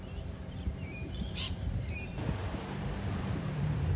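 Small birds chirping, with one loud, sharp squawk about one and a half seconds in. From about halfway, steady wind-and-surf noise with a low hum takes over.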